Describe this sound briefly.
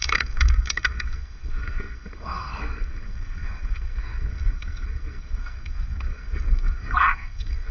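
Ice axes and crampons striking soft wet ice during a climb.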